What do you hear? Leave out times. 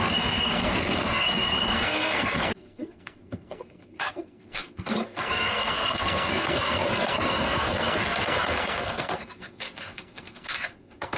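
Electric hand mixer beating cubed butter in a plastic bowl for buttercream.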